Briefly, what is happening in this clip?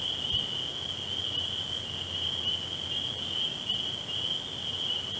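Steady, high-pitched insect trilling, one unbroken note over a soft background hiss.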